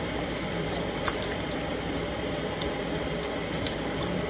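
Wet squelching and light splashing as blanched pork intestines are scraped with a knife and rubbed by hand in a plastic bowl of water to strip off the slime, with a few sharp clicks.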